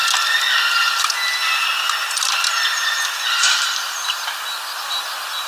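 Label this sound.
songbird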